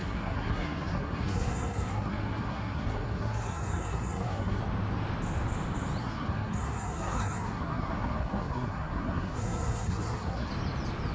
caged birds, train passing ... heavy traffic soundscape
Trieste, Italy